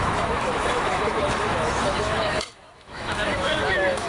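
Softball bat striking a pitched ball, one sharp hit about two and a half seconds in. Spectators' chatter runs under it, and the sound cuts out for a moment right after the hit.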